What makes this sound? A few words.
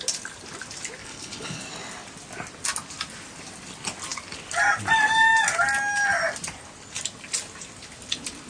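rooster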